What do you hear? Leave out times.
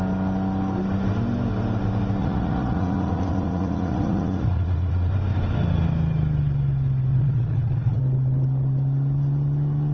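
Race car engine heard from inside the cockpit under load, its note steady.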